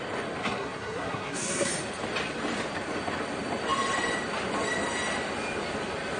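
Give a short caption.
Passenger coaches and a trailing diesel locomotive rolling past at close range, wheels clattering on the rails with a thin, steady wheel squeal over the rumble. The sound is loudest as the trailing locomotive passes.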